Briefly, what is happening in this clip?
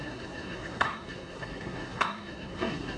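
Stationary cycle ergometer pedalled under load at a steady cadence.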